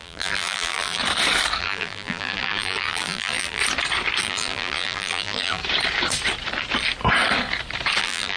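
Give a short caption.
A knife cutting into a foil-baked piece of pork ham.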